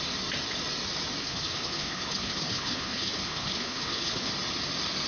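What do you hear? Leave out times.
Bathroom sink faucet running steadily into the basin while hands are washed under the stream.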